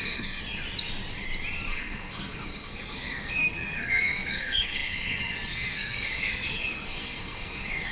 Katesgrove, Reading, UK - Dawn Chorus
The birds were singing so loudly I couldn't sleep, so I decided to record them instead, by suspending a pair of Naiant X-X microphones out of the window.
22 May, 04:00